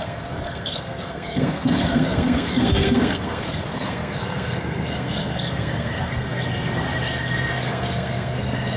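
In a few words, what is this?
birds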